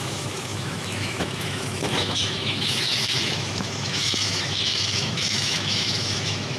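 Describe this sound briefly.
Minced meat and tomatoes sizzling as they fry in a steel karahi, stirred with a wooden spatula that scrapes and knocks on the pan now and then, while the tomato juices cook off.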